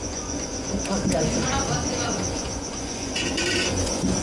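A cricket chirping steadily: a high, even, rapidly pulsing trill that does not let up. Faint voices come in briefly.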